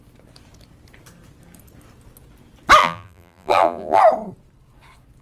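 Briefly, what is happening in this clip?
Schnauzer barking.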